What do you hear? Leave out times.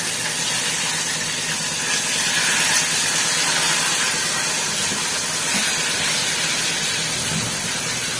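Food sizzling as it is added to hot tempering oil in a small steel pan and stirred: cucumber chutney going into the talimpu.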